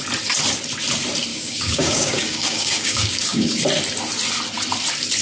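Cold tap water running into a bowl of raw long-grain rice while a hand swishes and rubs the grains, washing the rice. Steady running water with irregular splashes.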